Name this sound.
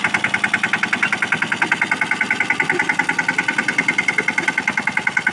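tractor engine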